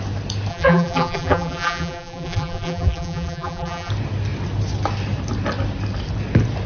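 A baby monkey eating corn on the cob: a few scattered small clicks and knocks over a steady low hum, the loudest knocks near the end.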